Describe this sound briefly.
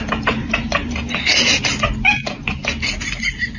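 A cat chattering.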